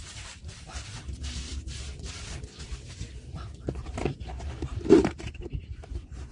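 Bare hands digging and scraping through wet, muddy sand in irregular rubbing strokes, with one louder thump about five seconds in.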